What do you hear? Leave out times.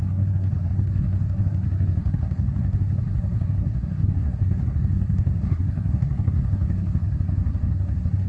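An ATV engine running steadily close by.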